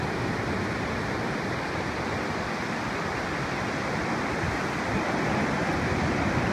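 Ocean surf breaking offshore, a steady rushing noise that swells slightly near the end.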